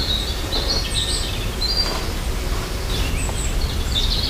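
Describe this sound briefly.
Birds singing faintly.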